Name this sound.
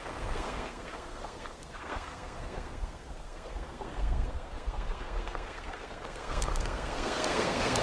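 ocean waves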